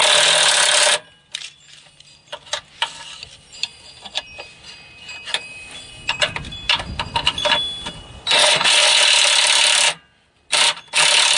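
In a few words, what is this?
ratchet wrench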